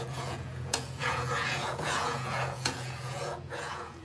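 Repeated rasping, rubbing strokes, each lasting most of a second and coming about once a second, with two sharp clicks among them. A steady low hum runs underneath. The rasping fades out near the end.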